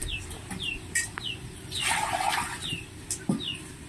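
A bird chirping over and over in short falling notes, a couple each second. About two seconds in there is a brief splash of water as vegetables are rinsed in a steel bowl, and a few light clicks of utensils.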